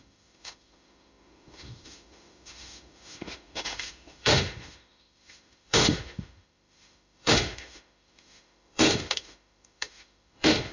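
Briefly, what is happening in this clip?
A sledgehammer striking the back of a splitting maul stuck in a cypress log round, driving it in like a wedge to split the wood. Sharp knocks.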